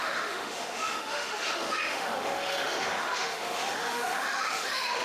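Many young children talking and chattering at once, a steady babble of small voices.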